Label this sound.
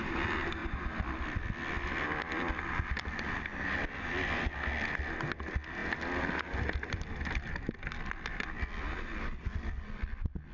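dirt bike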